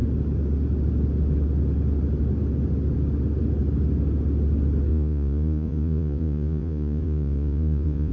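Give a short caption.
Steady low rumble of an Airbus A319-111's CFM56-5B jet engines and airflow, heard from inside the passenger cabin.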